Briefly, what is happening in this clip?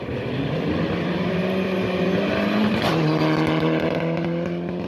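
Rally car engines at full throttle as the cars race past one after another, pitch climbing through each gear and dropping at every shift, in three separate passes that begin abruptly; one of the cars is a Peugeot 208 rally car.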